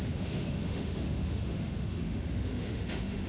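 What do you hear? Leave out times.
Freight train cars rolling past at close range: a steady, loud rumble of steel wheels on the rails, with a few sharp clicks as wheels cross rail joints.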